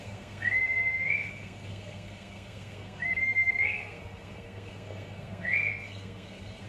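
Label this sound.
whistle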